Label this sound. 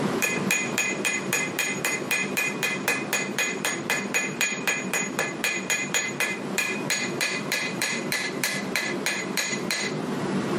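hammer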